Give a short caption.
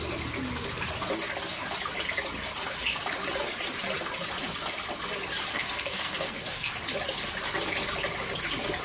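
Water running steadily from a tap and splashing into a sink, with two brief abrupt breaks.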